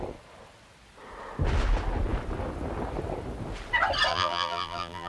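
Thunder rumbles over rain, with a first short peal and then a longer, louder rumble from about one and a half seconds in. Just past the middle, a turkey gobbles loudly: a fast rattling call lasting about two seconds.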